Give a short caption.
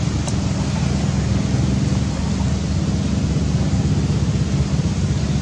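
Steady low rumble with a faint hum over it, a constant background noise with no distinct animal calls.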